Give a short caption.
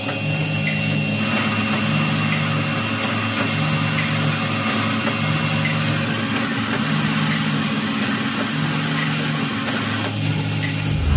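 Running automatic assembly-line machinery.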